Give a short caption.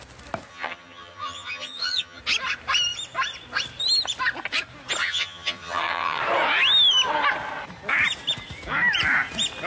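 Baboons screaming in alarm again and again.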